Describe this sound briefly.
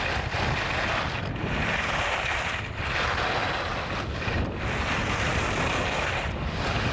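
Wind buffeting the microphone of a skier's camera during a fast descent, mixed with the hiss and scrape of skis on groomed snow.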